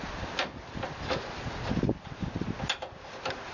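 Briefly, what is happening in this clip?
Irregular sharp metallic clicks and light knocks of hand tools working on a car door latch mechanism, freeing it from the bare steel door shell, over a steady background noise.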